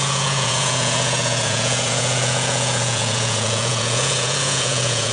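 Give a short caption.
Scania 142 pulling truck's diesel engine running hard as it drags a truck-pulling sled, its note slowly falling as the load builds.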